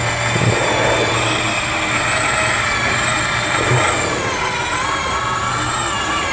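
A machine running steadily: a low hum under several high whining tones that drift slightly in pitch together.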